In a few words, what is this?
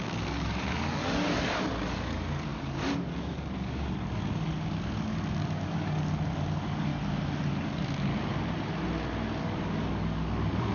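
monster truck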